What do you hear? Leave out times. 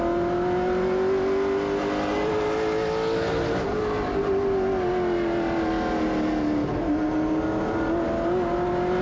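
NASCAR late model stock car's V8 engine heard from inside the cockpit at race speed on a short oval. The engine note climbs steadily along each straight.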